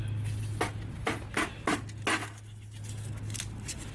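Lumps of homemade charcoal clinking against each other and against the metal paint can as they are handled and put back in. There are about five sharp, light clinks over a couple of seconds.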